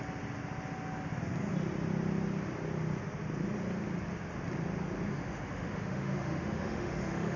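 Steady city street traffic noise, with a vehicle engine running close by that grows louder about one and a half seconds in and keeps going with a wavering low hum.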